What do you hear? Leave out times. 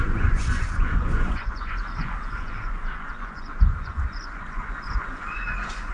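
A flock of birds calling steadily, with a few short high chirps over the top.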